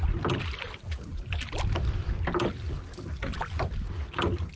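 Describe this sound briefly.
Wooden boat being paddled.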